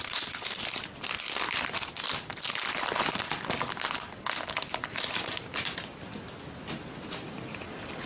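Foil trading-card booster wrapper being torn open and crinkled: a run of sharp crackling rustles that dies away about two-thirds of the way through, leaving only faint ticks.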